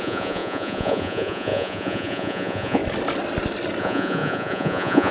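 Water lapping and sloshing against a small boat's hull, with a few light knocks.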